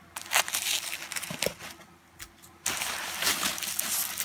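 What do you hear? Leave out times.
Bubble wrap and foam packing peanuts rustling and crinkling in a cardboard box as wrapped spray cans are lifted and handled, in several bursts with sharp crackles.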